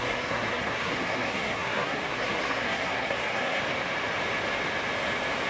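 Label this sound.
metro train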